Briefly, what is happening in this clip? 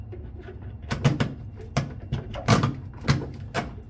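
Metal clicking and clinking of a nut, washer and hand tool on a terminal stud as a copper cable lug is fastened down.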